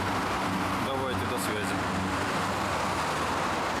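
Yamaha XT1200Z Super Ténéré's parallel-twin engine idling steadily.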